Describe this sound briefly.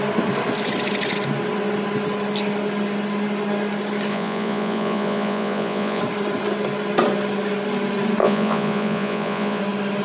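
Steady low electrical hum with scattered light clicks and taps from small parts being handled on a cardboard work surface.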